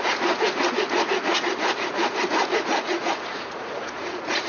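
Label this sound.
hand saw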